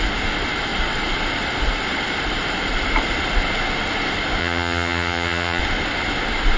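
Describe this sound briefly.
Steady rush of whitewater rapids in a rainforest river, with occasional low thumps.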